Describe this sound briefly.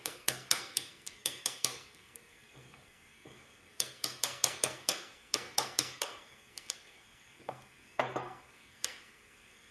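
A small wrench used as a hammer taps the back of a metal blade wedged under a 3D print to chip the print off the printer's build plate.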